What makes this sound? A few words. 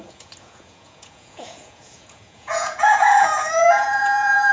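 rooster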